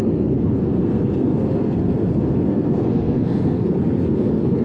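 Steady, loud cabin noise of an Airbus A320 in flight, heard inside the passenger cabin: the jet engines and the rush of air over the fuselage, as a deep, even noise.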